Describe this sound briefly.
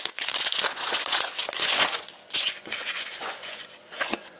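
Plastic shrink wrap on a trading-card box being torn and crumpled off in a long crackling stretch.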